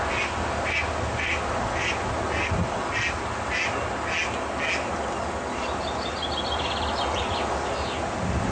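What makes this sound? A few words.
animal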